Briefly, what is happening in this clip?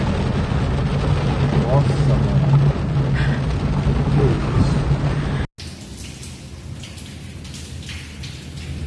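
Heavy storm rain, loud and even, with a steady low hum beneath it, heard from inside a vehicle.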